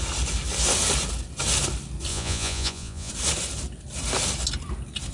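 Thin plastic carrier bag rustling and crinkling in irregular bursts as a styrofoam food box is handled inside it, with a few sharp clicks.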